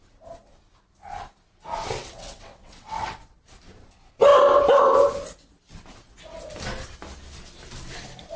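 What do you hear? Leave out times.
Several dogs barking and yipping irregularly.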